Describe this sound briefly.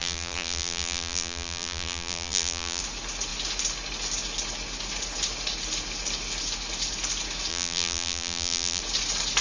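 Cooking oil sizzling steadily in a frying pan, with scattered small pops.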